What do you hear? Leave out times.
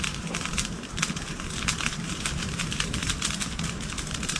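A pile of dry brush and cut weeds catching fire, with faint, rapid, irregular crackling and snapping as the flames take hold.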